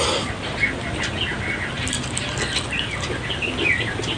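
Small birds chirping on and off, short quick chirps, over faint clicks of a person eating rice by hand.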